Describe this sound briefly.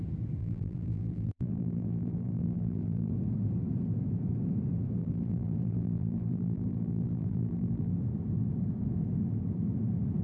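Steady jet-airliner cabin noise in cruise: a loud, even low rushing of air and engines.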